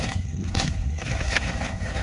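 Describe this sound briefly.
Dry concrete mix pouring from a paper bag into a fence-post hole.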